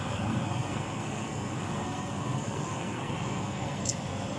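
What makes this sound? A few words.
cooking pot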